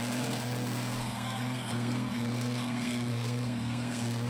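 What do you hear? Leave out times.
Farm tractor's diesel engine running flat out under heavy load while pulling a weight-transfer sled.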